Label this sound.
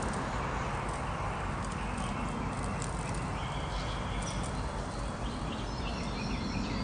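vehicle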